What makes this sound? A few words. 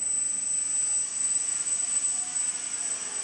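quadcopter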